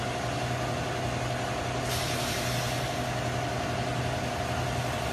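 Semi-automatic paper egg tray forming machine running: a steady mechanical hum with a constant drone. A burst of hiss comes about two seconds in and lasts close to a second.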